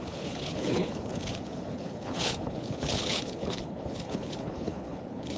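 Strong wind buffeting the microphone, a steady rumbling rush that surges in gusts several times.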